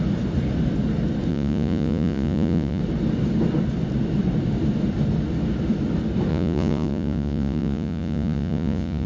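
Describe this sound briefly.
Steady low rumble of trains running side by side on adjacent tracks, heard from inside a passenger car as a Suin-Bundang Line class 351000 commuter train set is hauled past. A few faint clicks come through.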